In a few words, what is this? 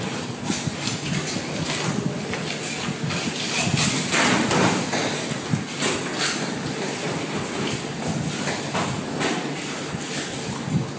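knife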